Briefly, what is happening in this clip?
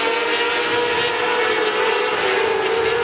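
A pack of 600cc outlaw micro sprint cars racing, their 600cc motorcycle engines at high revs, running together without a break, the pitch rising and falling as the cars lap.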